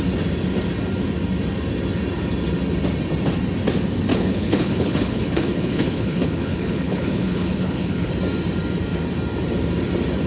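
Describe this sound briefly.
BNSF covered hopper cars of a grain train rolling past at close range: a steady low rumble of steel wheels on rail with clickety-clack over the rail joints.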